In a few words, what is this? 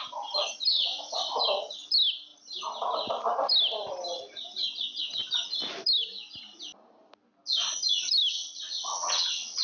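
white-eye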